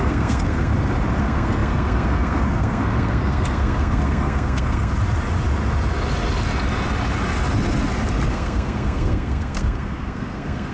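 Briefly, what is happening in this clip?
Car running, heard from inside the cabin.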